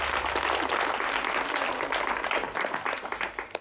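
A studio audience of children applauding, with many hands clapping at once; the clapping thins out and dies away near the end.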